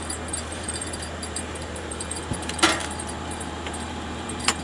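Steady low hum with a few small handling noises from the boat and fishing tackle while a fish is fought on a bent rod: a dull knock about halfway through, then a sharp metallic click with a short ring, and another click near the end.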